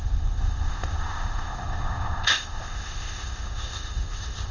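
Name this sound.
hum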